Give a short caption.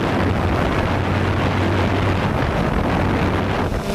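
Quadcopter motors and propellers whirring loudly at close range, with wind buffeting the microphone. A whine rises and wavers now and then as the drone manoeuvres.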